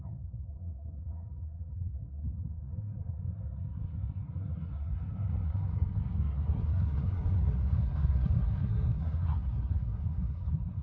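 Twin radial engines (Pratt & Whitney R-1830s) of a Douglas C-47-type transport at takeoff power during its takeoff roll: a deep rumble that grows louder as the plane approaches and passes, loudest about eight seconds in, then begins to fade.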